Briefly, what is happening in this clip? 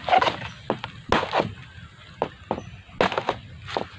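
Bolo knife chopping into a flattened split-bamboo board.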